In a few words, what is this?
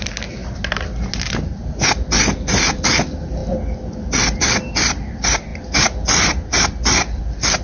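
file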